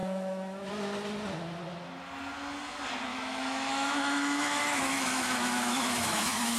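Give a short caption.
Rally cars' engines revving hard as they pass on a special stage. The pitch climbs and drops back again and again as the drivers shift gears and lift off for corners.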